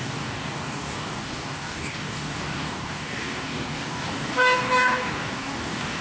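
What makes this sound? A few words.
vehicle horn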